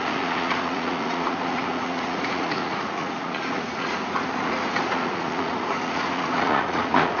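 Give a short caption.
Volvo EC 700B HR demolition excavator's engine and hydraulics running steadily with a hum, while its MBI CR 80R concrete shear crushes heavily reinforced concrete. The concrete cracks and snaps in several bursts.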